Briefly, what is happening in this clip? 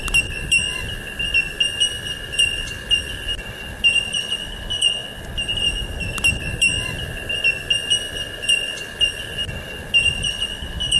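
Steady high-pitched chirring drone of two unbroken tones, insect-like.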